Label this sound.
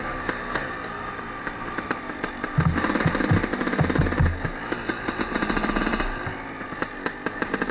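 dirt bike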